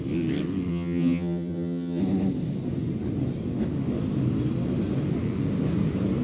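A pack of racing dirt bikes running together, many engines revving at once with their pitches wavering and overlapping.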